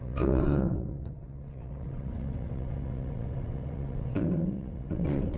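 Tow truck engine running steadily to drive the hydraulic recovery unit while its control levers are worked, with a few louder surges about half a second in and near the end.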